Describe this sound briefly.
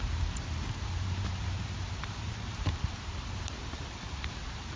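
Steady hiss of a hail shower falling on a grass lawn, with about six sharp clacks of a lacrosse ball being thrown and caught in lacrosse sticks.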